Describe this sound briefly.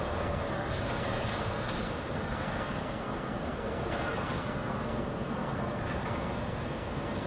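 Tatra T5C5 articulated tram approaching and passing close by: a steady running rumble with wheels clacking over rail joints and points, and a faint steady whine.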